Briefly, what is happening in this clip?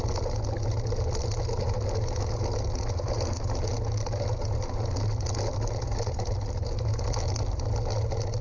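Steady noise of riding along a rough gravel forest track: tyres rolling over loose stones, with constant wind rumble on the ride-mounted action camera's microphone.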